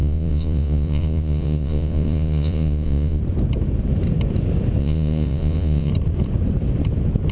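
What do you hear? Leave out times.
Airflow buffeting the microphone of a camera mounted on a hang glider in flight: a steady, deep wind rush, with a few faint clicks.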